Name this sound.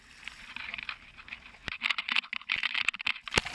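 splash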